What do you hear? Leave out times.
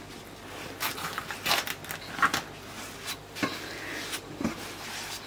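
Risen yeast dough being punched down and worked by hand in an enamel basin.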